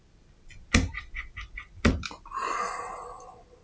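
A precision screwdriver clicking and tapping against a smartphone's internal plastic covers and screws. There is a sharp knock, a quick run of light clicks, a second knock about a second later, then a short scrape that fades away.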